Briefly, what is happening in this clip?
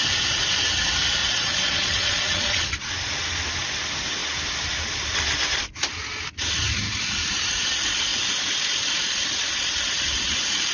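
Small electric motors and gears of a motorised Lego Technic hooklift truck model running, a steady whir with a faint high whine that drifts slowly in pitch. The whir breaks off abruptly several times.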